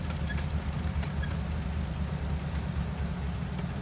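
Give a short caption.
Miniature train running along its track, a steady low engine drone with the rumble of the cars, heard from aboard a passenger car.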